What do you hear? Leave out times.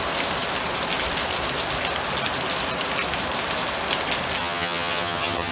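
Steady rain falling on trees and foliage, with individual drops landing close by as many small sharp ticks.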